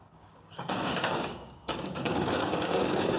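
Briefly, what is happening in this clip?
Sharp metal knocks and clanks as a steel floor jack is handled onto a truck's diamond-plate steel deck.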